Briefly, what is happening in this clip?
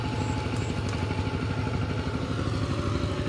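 A small engine idling steadily, a low even pulse that holds throughout.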